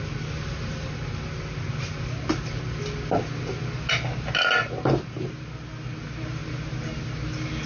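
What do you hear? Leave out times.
Scattered clinks and knocks of metal tools and small parts being handled and set down on a workbench, along with an aluminium pressure-cooker lid being moved about, over a steady low hum.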